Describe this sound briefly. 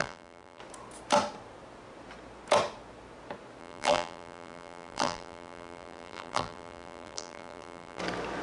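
Fingers poking clear slime packed with gold leaf flakes, each poke giving a sharp, wet popping click.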